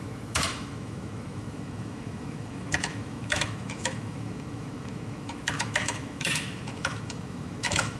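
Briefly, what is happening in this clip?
Keystrokes on an Apple 1's keyboard: irregular runs of key clicks with pauses between them, a few strokes louder than the rest.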